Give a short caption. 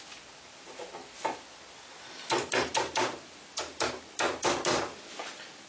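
Small steel cap screws clinking against the lathe's metal ways as they are handled and set in the bolt holes.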